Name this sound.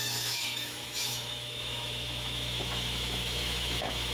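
table saw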